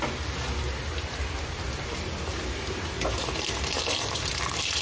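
Watery vegetable masala at a boil in an open metal pot, a steady bubbling and spattering, with a few faint clicks in the second half. The cooking water is at the boil, ready for the rice to go in.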